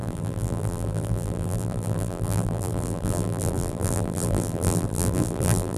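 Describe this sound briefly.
Heard from inside a car's cabin: a steady low hum.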